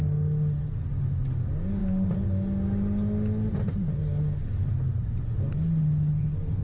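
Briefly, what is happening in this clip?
Turbocharged car engine heard from inside the cabin under hard acceleration on a hill-climb run: its pitch climbs steadily through each gear and drops sharply at each upshift, several times over.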